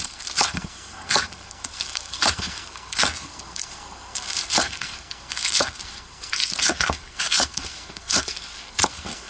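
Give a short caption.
Cleaver chopping green onions on a wooden cutting board.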